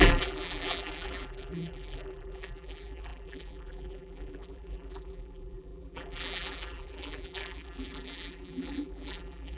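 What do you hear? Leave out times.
Hands rubbing and shifting against skin, hair and clothing during neck work on a patient lying on a chiropractic table.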